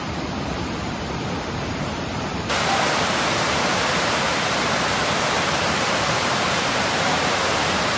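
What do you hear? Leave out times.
Rushing whitewater of river rapids.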